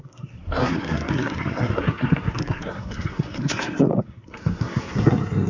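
Mountain bike ridden fast down a dirt trail: knobby tyres rolling and scraping on packed dirt while the bike clatters over bumps. Two brief lulls come about half a second and about three and a half seconds in.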